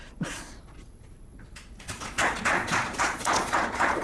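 Audience applauding, the clapping starting about two seconds in and continuing steadily.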